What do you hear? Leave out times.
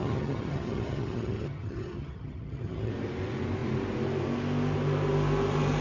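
Monster truck engines, supercharged V8s, revving hard and dropping back again and again as the trucks drive the arena track and hit ramps.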